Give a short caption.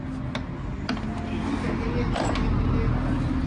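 Sharp clicks and knocks of tools and loosened parts being handled on a scooter engine during disassembly, about five in all.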